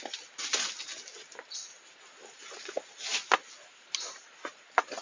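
Rustling of a backpack and its straps as it is lifted on and adjusted, with a few sharp clicks and feet shuffling on dry leaf litter.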